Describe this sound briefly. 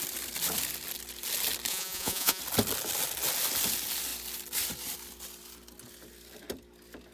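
Plastic crinkling and rustling while reaching into a refrigerator, with a few sharp knocks of containers.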